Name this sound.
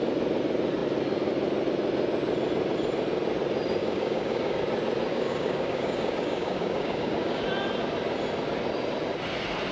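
RC truck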